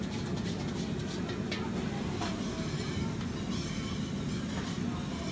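Gas wok burner running at full blast with a steady low rush, while a metal spatula scrapes and clanks against the wok as noodles are stir-fried.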